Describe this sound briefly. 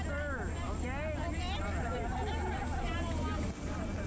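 Propeller plane's engine droning steadily inside the cabin.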